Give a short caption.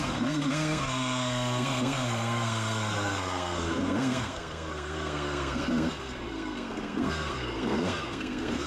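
Dirt bike engine under way, its pitch climbing and dropping over and over as the throttle is opened and closed, with brief dips where the rider comes off the gas.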